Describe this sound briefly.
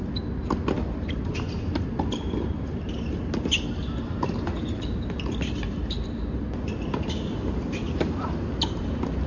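Scattered sharp knocks and clicks at irregular intervals over a steady low background rumble.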